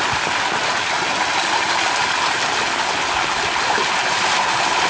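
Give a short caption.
A dense shoal of pangasius catfish thrashing at the pond surface while feeding.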